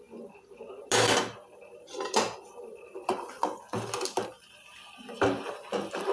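A metal ladle stirring thin rasam in a stainless steel pot, clanking against the pot's rim and sides in a string of separate knocks, the loudest about a second in.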